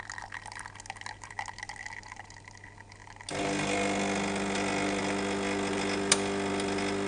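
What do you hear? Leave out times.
Rheavendors Cino XS bean-to-cup coffee machine working through a vending cycle. Its motors start and stop in turn with sharp clicks between them.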